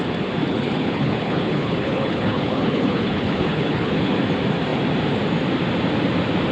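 Shallow, clear stream running over rocks: a steady, even sound of flowing water.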